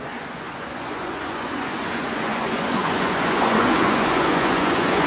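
Water rushing or sloshing in a flooded tunnel: an even hiss that grows steadily louder.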